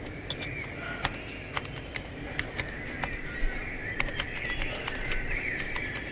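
Birds chattering and calling outside, coming and going, with scattered light clicks of typing on a laptop keyboard.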